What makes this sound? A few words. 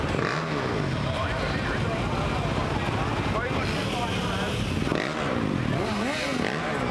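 motorcycle engine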